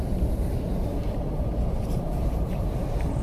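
Steady low rumble of a coach's engine and running gear heard from inside the passenger cabin, with a faint click about three seconds in.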